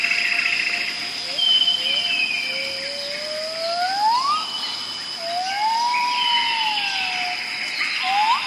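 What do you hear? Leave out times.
Whistled bird calls: notes that glide up and down, quick runs of short rising notes and higher chirps, over a steady high-pitched tone.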